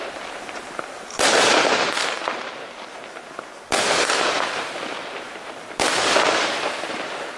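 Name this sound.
firework cake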